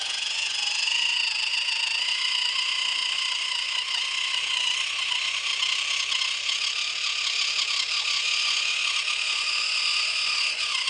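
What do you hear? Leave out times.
The electric motor and gearbox of a WPL C24 1/16-scale RC pickup, whining and rattling as it drives loaded with rocks.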